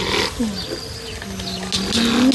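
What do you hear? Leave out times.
A low hummed voice-like drone, its pitch swelling up and down several times, as of someone mouthing a truck engine noise during play with a toy dump truck.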